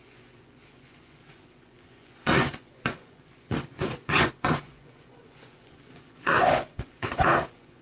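Knife chopping siling labuyo (bird's eye chilies) on a cutting board: about a dozen uneven strikes in two runs, the first starting about two and a half seconds in.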